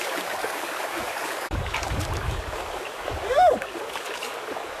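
Shallow stream water flowing and sloshing around wading feet. About three and a half seconds in there is one short, high call that rises and falls in pitch.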